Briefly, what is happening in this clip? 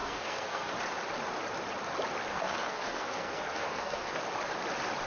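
Steady rush of whitewater river rapids.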